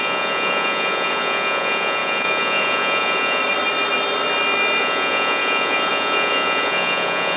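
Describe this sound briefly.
Wood-chip feeding machinery in a biomass gasification plant running.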